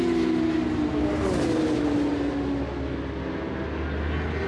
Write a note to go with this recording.
British Superbikes 2005 ... Superbikes ... FP2 contd ... one point stereo mic to minidisk ...